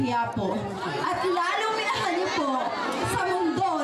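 Speech: a voice talking through a microphone and PA in a large hall, with crowd chatter behind it.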